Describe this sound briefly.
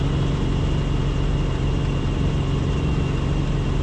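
Helicopter in flight: steady engine and rotor noise, a low hum with a faint high whine over it.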